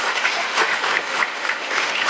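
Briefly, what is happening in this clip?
Audience applauding.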